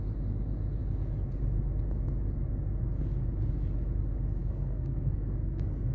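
Kitten purring right against the microphone: a steady low rumble, with a few light clicks.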